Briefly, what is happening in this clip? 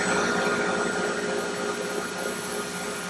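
HSD router spindle of a CNC router spinning down.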